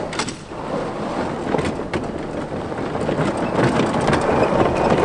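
Electric golf cart's tyres crunching over loose gravel as it turns, with many small stones clicking and popping under the wheels.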